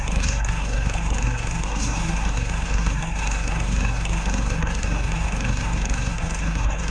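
Engine of a drain jetting unit running steadily at a constant speed: an even, low-pitched hum that drives the high-pressure water jet.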